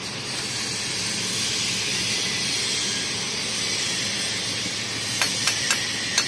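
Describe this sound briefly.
Sharp metallic clinks of a hammer on steel pipe, coming in short quick runs, over stretches of steady high hiss.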